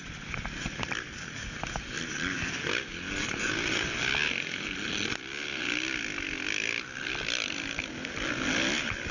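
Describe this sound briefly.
Kawasaki motocross bike's engine heard from a camera mounted on the bike, revving up and down as it is ridden hard over the track, with wind noise and many short clicks and knocks.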